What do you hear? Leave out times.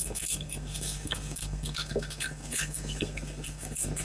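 Thin folded paper rustling and crackling under the fingers, in many short, irregular crackles.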